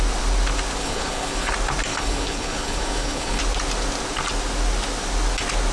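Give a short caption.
Typing on a computer keyboard: sparse, irregular key clicks, some in quick little clusters, over a low steady hum.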